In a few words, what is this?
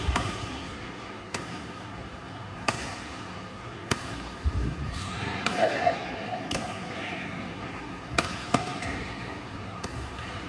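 badminton racket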